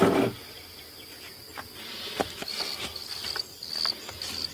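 Insects trilling steadily at a high pitch, swelling in several short bursts in the second half. A brief rustle at the start and a few light knocks and taps come from wood and tools being handled.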